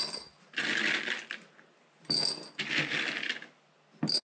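Dried alder cones clattering inside a glass swing-top jar, in two rattling bouts. Sharp glassy clinks come at the start, between the bouts and once more near the end.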